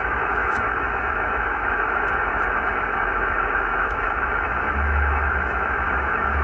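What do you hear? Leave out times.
Power line interference heard through a Yaesu HF transceiver's speaker tuned to 28.400 MHz: a steady hiss with a buzzing tone through it, the noise radiated by faulty hardware on a utility pole being driven past.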